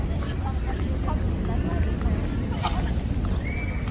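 Outdoor park ambience: a steady low rumble with faint, scattered voices of people walking and cycling nearby, and a single click about three seconds in.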